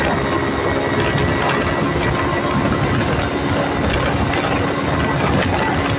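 Phatmoto motorized-bicycle engine running steadily while the bike is ridden, with wind on the microphone and scattered light rattling ticks.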